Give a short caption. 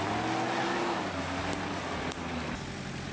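Off-road 4x4's engine pulling under load through a deep rut.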